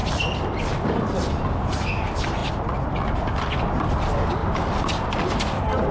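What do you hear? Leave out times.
Sneakers scuffing, squeaking and stepping on an outdoor hard handball court.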